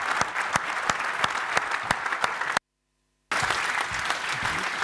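Audience applauding, with dense steady clapping. A short gap of complete silence, a dropout in the recording, breaks it a little past halfway.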